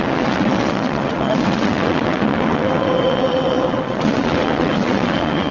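Fireworks going off overhead: continuous crackling and rumble with sharp bangs, a loud one about four seconds in and another just after.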